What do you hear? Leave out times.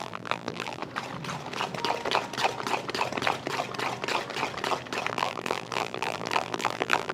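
Menbosha (bread-and-shrimp toast) deep-frying in hot oil, with dense, continuous crackling and popping.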